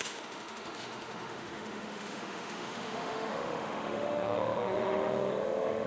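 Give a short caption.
A passing motor vehicle.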